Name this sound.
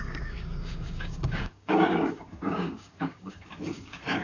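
dog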